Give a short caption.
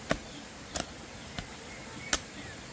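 A long-handled hoe striking soil and stones in a few sharp, irregular chops.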